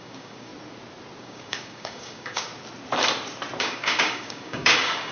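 Hands handling the metal-framed turkey mouth call and its tape on a wooden table: a few sharp clicks and short rustling scrapes, starting about one and a half seconds in, the loudest near the end.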